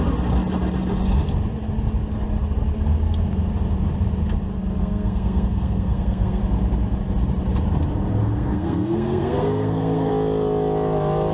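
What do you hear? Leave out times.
Twin-turbo big-block Chevrolet V8 drag car idling, heard from inside the cabin.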